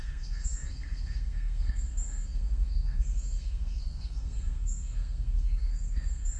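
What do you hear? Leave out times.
Birds chirping over a low steady rumble.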